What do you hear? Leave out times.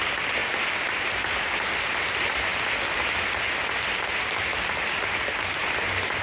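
Theatre audience applauding steadily, with sharp individual claps close by standing out.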